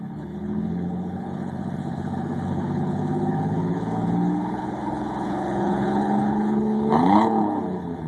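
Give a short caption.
1999 Ford F-150's 4.2-litre V6 exhaust through a single-in, dual-out Flowmaster 10 Series muffler, being revved in place.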